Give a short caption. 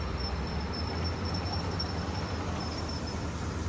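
Heavy diesel engine of a Komatsu bulldozer running steadily at work, its low note shifting several times, with a thin high whine coming and going.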